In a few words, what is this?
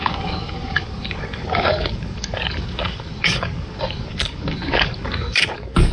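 plastic bag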